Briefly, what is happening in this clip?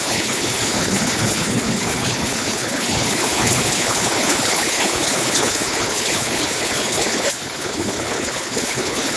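Heavy tropical downpour with strong wind.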